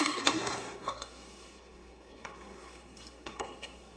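Aluminium pressure cooker lid being twisted loose and lifted off: a scrape and clatter of metal in the first second, then a few light metal clicks.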